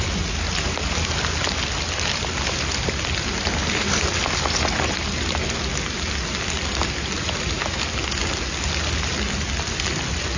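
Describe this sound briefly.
Steady rain falling on dead leaves and the ground: an even hiss with scattered ticks of single drops and a low rumble underneath.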